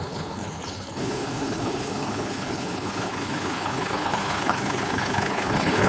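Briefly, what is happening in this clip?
Ford Everest SUV engine running as the vehicle drives slowly along a gravel lane.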